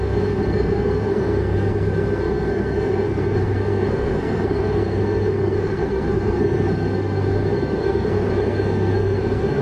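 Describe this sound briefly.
Cabin sound of a Tupolev Tu-154B-2 on the ground with its Kuznetsov NK-8-2U turbofan engines running at a steady low power, a steady rumble with high turbine whine tones.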